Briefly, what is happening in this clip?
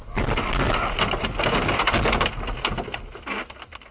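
A car crashing off a snowy road into snow and trees.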